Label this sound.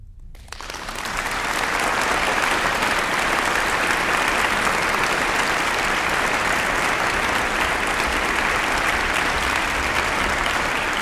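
applause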